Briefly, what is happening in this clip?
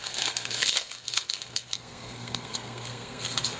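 Baseball cards and foil card-pack wrappers being handled on a table.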